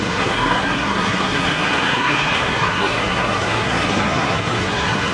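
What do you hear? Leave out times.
Steady road traffic noise.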